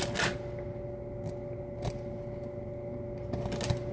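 A deck of tarot cards being shuffled by hand: one sharp snap of the cards about half a second in, a few faint clicks, then a quick run of small clicks near the end.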